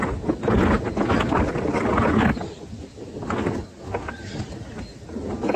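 Rustling and scratching at a bulbul nest as the nestlings shift and stretch up to beg, loudest in the first half, with a few faint short bird calls.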